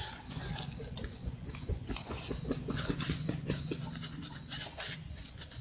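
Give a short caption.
A twig scraping and tapping on a concrete step while a cat swats at it.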